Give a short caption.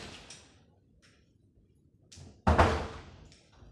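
A room door and other household thuds as someone comes in: three separate knocks.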